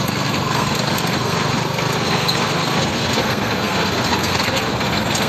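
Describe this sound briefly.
Motorcycle engine running steadily while riding, heard from the rider's seat with wind noise on the microphone.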